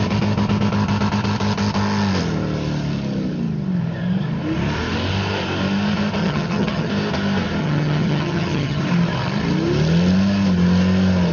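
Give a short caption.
Holden VY SS Commodore's naturally aspirated LS1 V8 held at high revs in a burnout.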